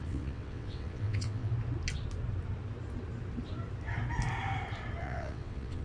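A rooster crows once about four seconds in, a call of about a second and a half that drops in pitch at the end. Around it are a few sharp wet clicks of someone eating and a steady low hum.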